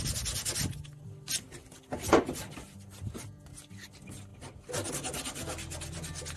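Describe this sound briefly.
Hand-sanding body filler on a car's steel fender with sandpaper: quick back-and-forth rubbing strokes, with the paper loading up with filler dust.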